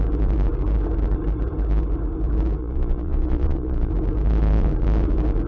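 Wind rumbling steadily over the microphone of a camera carried on a bicycle at speed, mixed with tyre and road noise.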